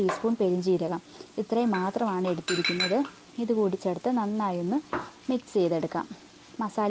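Vegetables sizzling in a frying pan as they are stirred with a wooden spatula, with a brief clink about two and a half seconds in as spice powder is tipped from a bowl. A woman's voice talks over it and is the loudest sound.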